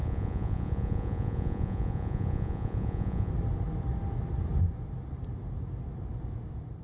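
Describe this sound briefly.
2021 Kia Sorento's 2.5-litre turbocharged four-cylinder engine pulling at full throttle, heard from inside the cabin over loud road and tyre rumble, its note rising with speed.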